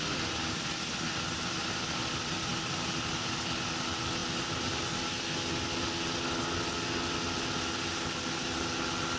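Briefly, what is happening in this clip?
Bajaj Pulsar 200 NS single-cylinder engine at high revs under racing load, heard from on board: its pitch climbs slowly as the bike gains speed.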